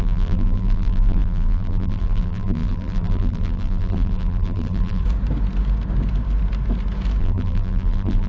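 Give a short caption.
A car driving on a wet road in the rain: a steady low rumble of tyres and engine, with many small ticks of raindrops throughout.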